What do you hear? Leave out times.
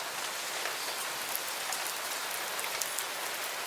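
Thunderstorm rain falling steadily, a fine patter of drops.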